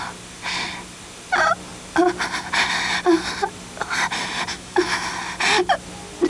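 A woman gasping and breathing heavily in several breathy gasps, with short faint moans between them.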